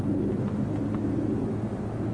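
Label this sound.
tennis ball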